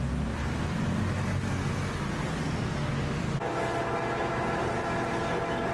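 Lathe running with a steady low hum. About three and a half seconds in, a steady, higher-pitched whine sets in sharply.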